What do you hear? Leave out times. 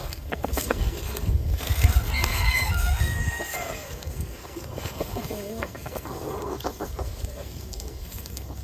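Backyard chickens clucking.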